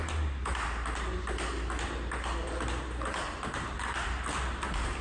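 Table tennis ball in a rally, clicking off the bats and the table in a quick run of sharp knocks.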